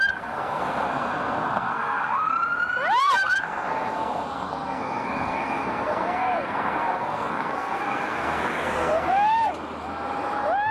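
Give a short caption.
Sirens of passing police cars and an ambulance.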